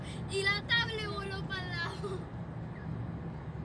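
Inside a moving car's cabin: a steady low drone of engine and road noise. A voice speaks for about two seconds in the first half.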